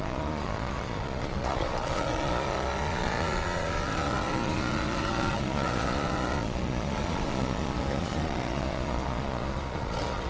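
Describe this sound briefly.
Motorcycle engine accelerating, its pitch rising and dropping back at each gear change.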